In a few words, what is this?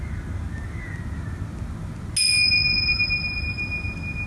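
chime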